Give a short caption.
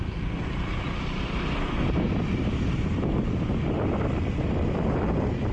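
Wind rumbling on the microphone while riding along in a vehicle, with the vehicle's running noise underneath.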